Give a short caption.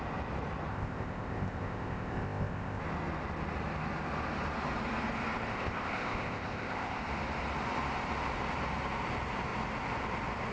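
Steady road and tyre noise with engine hum, heard from inside the cabin of a car cruising at highway speed.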